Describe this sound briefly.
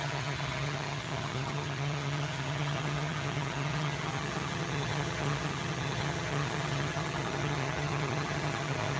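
Truck engine running at low speed, heard from inside the cab: a steady low hum with road noise that grows slightly louder.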